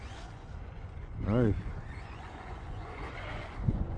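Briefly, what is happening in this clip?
Traxxas Slash 4x4 RC truck's electric motor whining in short bursts that rise and fall in pitch as it is throttled, with spells of hiss as it drives over grass.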